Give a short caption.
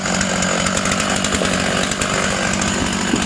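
Large two-stroke chainsaw running at full throttle as it finishes a cut through a block of wood.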